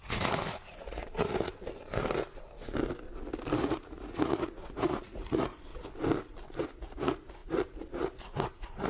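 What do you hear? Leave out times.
Close-miked chewing of a crunchy sweet food: a fast, continuous run of crisp crunches in a steady chewing rhythm.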